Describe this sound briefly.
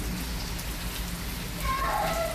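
Rain falling steadily on a wet paved courtyard and rooftops, with individual drops ticking close by over a low, steady rumble.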